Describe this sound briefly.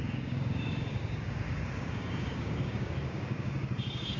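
Central Railway air-conditioned EMU suburban train running past.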